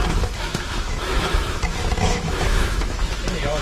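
Indistinct voices over a low, steady rumble on the microphone, with scattered footsteps on a paved path.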